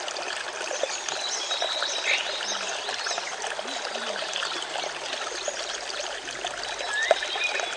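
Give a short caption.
Shallow rocky forest stream burbling and trickling over stones and pebbles, heard close to the water.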